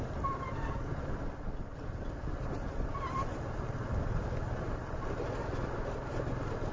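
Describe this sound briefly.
TVS Apache RTR 160 motorcycle's single-cylinder engine running steadily at low speed, with the bike rattling and jolting over a rough stone-slab road.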